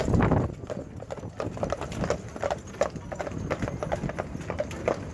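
Shod hooves of Clydesdale heavy horses clip-clopping on tarmac at a walk, in many overlapping irregular knocks, with a brief louder low rumble in the first second.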